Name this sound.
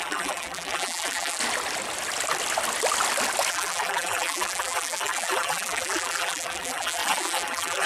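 water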